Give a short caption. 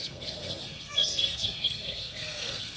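Many small birds chirping and twittering at once in a dense, continuous chorus.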